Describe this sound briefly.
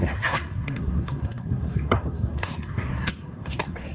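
Tarot cards being slid across a cloth-covered table and dealt face up from a deck.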